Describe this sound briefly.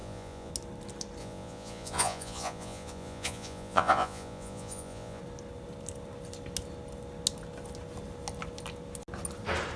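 Metal spoon spreading and pressing thick, wet masala paste over a whole fish on a bamboo cutting board: soft squishy scrapes and a few light clicks of the spoon.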